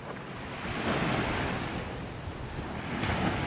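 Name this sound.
ocean waves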